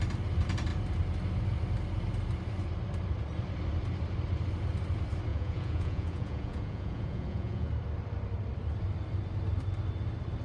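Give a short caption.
Interior noise of a Scania OmniDekka double-decker bus, heard on the upper deck: a steady low engine and road rumble, broken by a few brief knocks and rattles.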